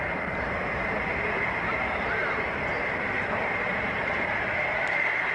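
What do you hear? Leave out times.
Concorde's four Olympus 593 turbojets on landing approach.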